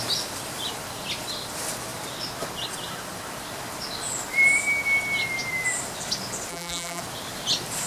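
Small birds chirping faintly, with one long whistled note, slightly falling in pitch, about halfway through.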